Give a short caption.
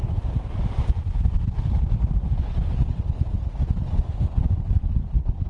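Wind buffeting the microphone on open water.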